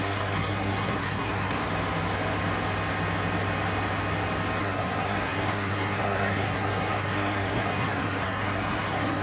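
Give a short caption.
Ajax AJL480 large manual lathe running with its spindle at 420 RPM and the carriage on power feed: a steady hum from the headstock gearing and drive, with a low drone and a few steady tones over it.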